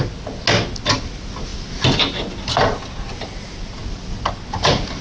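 Irregular sharp clicks and knocks as an expansion card is pushed into a PCI slot on a motherboard and its metal bracket meets the steel PC case.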